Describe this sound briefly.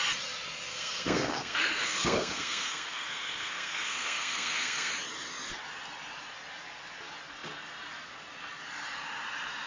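Numatic Henry tub vacuum cleaner running, its hose and wand sucking at a pile of pennies and small colored pieces.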